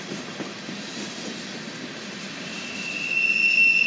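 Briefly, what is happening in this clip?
Empty coal hopper cars of a freight train rolling past, with a steady low rumble and long high-pitched wheel squeals.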